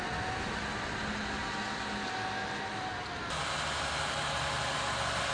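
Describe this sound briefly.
Fendt tractor's diesel engine running steadily while it pulls a Grimme potato planter.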